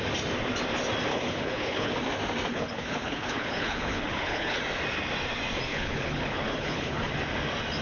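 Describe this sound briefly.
Double-stack intermodal well cars rolling past close by: a loud, steady rumble of steel wheels on rail, with rapid clicks throughout.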